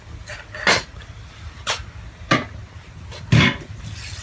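Footsteps on a concrete floor: about five sharp taps and scuffs of shoes, roughly a second apart, the loudest near the end.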